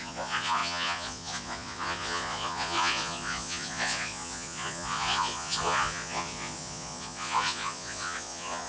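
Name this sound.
canoe paddle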